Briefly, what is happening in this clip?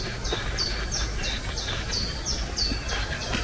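A small songbird singing faintly.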